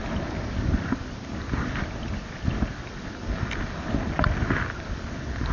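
Stand-up paddleboard paddle strokes in lake water, a soft splash and swirl about once a second. A single sharp knock stands out about four seconds in.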